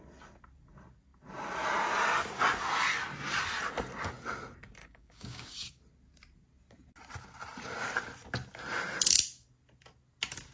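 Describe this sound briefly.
Hands handling a cardboard-and-plastic blister pack of small toy cars: tapping, clicking, scraping and rustling on the packaging.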